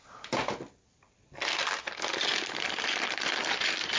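Clear plastic bags of construction-kit parts crinkling and rustling as they are picked up and handled. A short rustle comes about half a second in, then a brief gap, then continuous crinkling.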